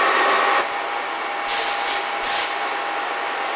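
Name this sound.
diesel multiple unit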